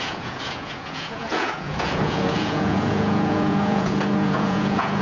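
Rotopress garbage truck pulling forward: scraping noise at first, then the engine settles into a steady hum about two seconds in, rising slightly in pitch as the truck moves off. Two sharp knocks come near the end.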